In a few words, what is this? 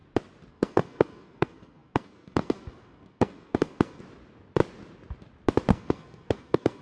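fireworks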